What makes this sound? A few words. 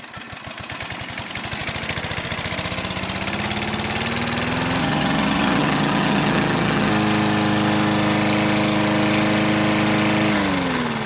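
motor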